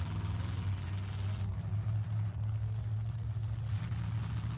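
Demolition derby cars' engines running: a loud, steady low drone with a broad rush of noise over it.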